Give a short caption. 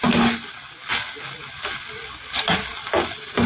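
Beef strips sizzling as they stir-fry in a stainless steel pan, with a spatula scraping and turning them in irregular strokes; the meat is nearly done.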